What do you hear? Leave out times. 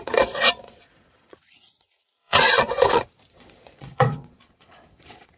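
Spatula and metal cookware clattering: a few short bouts of clinks and scrapes on a metal plate and frying pan.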